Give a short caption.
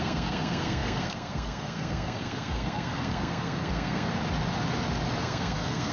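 Large modern farm tractors driving past one after another, their diesel engines running steadily with a loud, continuous hum.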